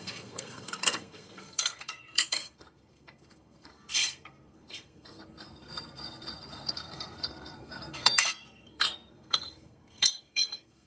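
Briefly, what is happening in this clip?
Irregular metallic clinks and knocks of a steel tractor wheel rim and its clamping nut and bar being handled and tightened on a machine's mounting plate, over a low steady machine hum.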